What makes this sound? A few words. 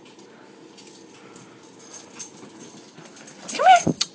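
dog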